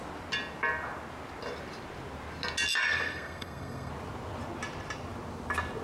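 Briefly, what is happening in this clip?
Irregular metallic clinks and knocks of engine parts and hand tools being handled while a pulley is fitted to a water pump.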